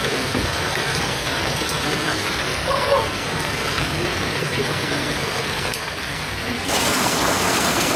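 Heavy rain mixed with hail pouring down, a steady dense hiss of water and ice hitting the ground. About six and a half seconds in it jumps louder and brighter.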